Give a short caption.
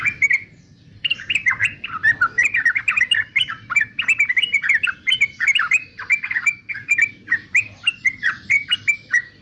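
Yellow-vented bulbul (trucukan) singing and chattering: fast, dense runs of bubbly chirps that break off briefly a few times.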